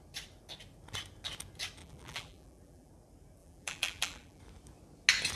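A metal spoon scraping and pressing a wet spice paste through a small steel mesh tea strainer, giving a series of short scratchy scrapes with a pause in the middle, then a louder rasp of about half a second near the end.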